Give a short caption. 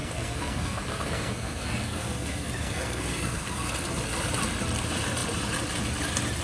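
Steady splashing and trickling of swimming-pool water: thin fountain jets arcing into the pool and a small rock waterfall spilling over.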